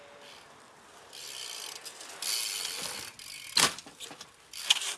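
BMX bike rolling on skatepark concrete with its rear hub's freewheel ratchet clicking. About four seconds in comes one loud impact as the bike lands, and a smaller knock about a second later.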